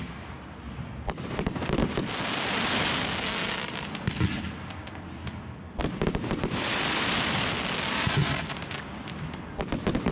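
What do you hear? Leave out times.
Aerial fireworks going off.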